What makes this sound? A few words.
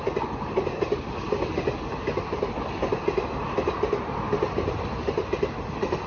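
train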